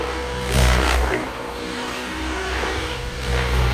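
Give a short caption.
SAB Goblin Black Thunder 700 electric RC helicopter flying aerobatics: a steady high whine from the drive under the sweeping whoosh of the main rotor.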